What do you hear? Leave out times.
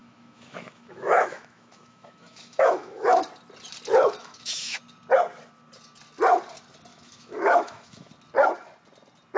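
Brindle pit bull barking over and over.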